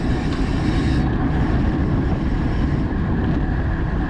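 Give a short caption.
Steady rush of wind and rolling noise from a racing bicycle at speed.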